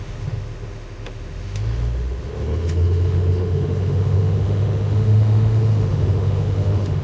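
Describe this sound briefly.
Low vehicle engine rumble heard from inside a car.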